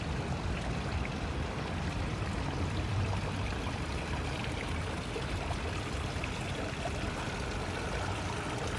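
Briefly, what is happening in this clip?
Small woodland brook trickling and running steadily.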